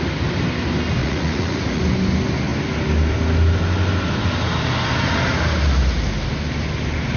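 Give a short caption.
Road traffic driving through shallow floodwater: a steady rumble of engines and tyres swishing through water.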